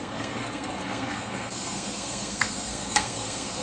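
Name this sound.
boiling water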